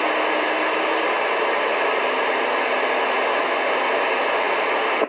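Steady hiss of static from a CB radio receiver, with a faint steady tone under it. It cuts off suddenly about four and a half seconds in.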